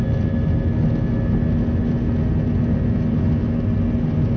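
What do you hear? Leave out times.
Airbus A320 jet engines at takeoff thrust during the takeoff roll, heard from inside the cabin over the wing: loud and steady.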